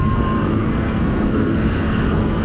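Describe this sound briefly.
Snowmobile engine running steadily at cruising speed, with a faint wavering whine over the constant drone of the engine and track.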